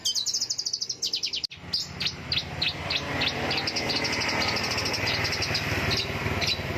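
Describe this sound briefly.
Long-tailed shrike (cendet) singing without let-up: rapid runs of sharp, repeated high notes and chatters, broken by short pauses and packed with mimicked phrases of other birds.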